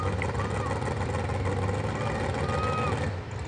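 A mud bog truck's engine idling steadily, a low even rumble, with faint voices in the background.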